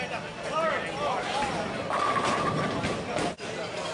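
Overlapping voices and chatter of people in a bowling alley, with a short steady high-pitched tone lasting under a second about two seconds in.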